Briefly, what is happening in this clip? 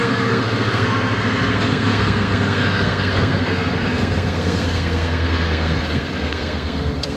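EMD GP38-2 diesel-electric locomotive, its 16-cylinder two-stroke 645 engine running with a steady low drone as it slowly shoves a cut of intermodal cars, with the rumble of the moving train.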